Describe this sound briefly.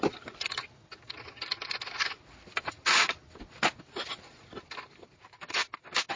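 Scattered metal clicks and scrapes of hands working at a car's front wheel hub, fitting the castle nut onto the drive axle's end.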